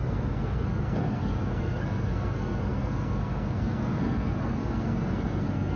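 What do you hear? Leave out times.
A motor vehicle's engine running steadily, a continuous low hum with a few faint clicks.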